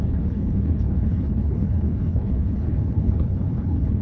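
Steady low rumble of engine and airflow noise inside the cabin of a Boeing 787 airliner descending towards landing.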